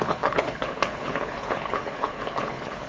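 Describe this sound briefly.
Wooden spoon stirring sugared strawberries in a pot, with a few sharp knocks against the pot.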